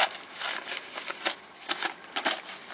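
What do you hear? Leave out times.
Paper rustling and crinkling in quick, irregular crackles as a sheet of paper map is unfolded and handled.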